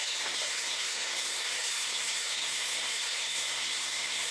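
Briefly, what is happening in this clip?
Onion and spice masala sizzling steadily in hot oil in a wok, stirred with a silicone spatula.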